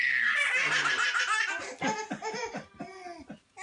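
A baby laughing: a high squeal, then a quick run of short belly laughs, tailing off into softer, lower-pitched laughs.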